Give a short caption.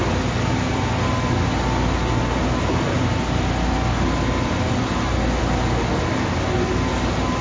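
Steady hum and hiss of industrial machinery running at idle, a low even drone with a faint high whine and no cutting, knocks or changes.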